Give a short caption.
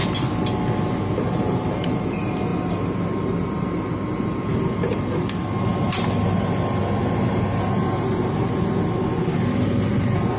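Reach-in refrigeration unit running with a steady mechanical hum, its newly replaced fan motor turning.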